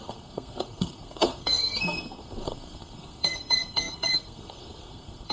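Battery connector clicking as it is plugged in, then a brushless ESC's power-up beeps: a short rising run of tones, four short beeps and one longer beep near the end. This is the usual start-up sequence, with four beeps for a 4S battery and a long beep that means the ESC is armed.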